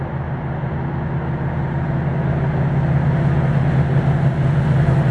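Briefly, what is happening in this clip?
HO-scale model freight train running past close by.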